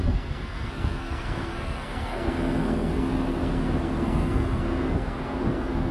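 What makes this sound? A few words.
car engine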